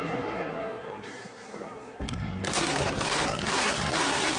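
Explosive demolition of a high-rise block of flats: a sharp, loud blast from the charges that fades, then, a little over one and a half seconds in, a second loud spell of crackling blasts and rumble lasting about three seconds as the block comes down.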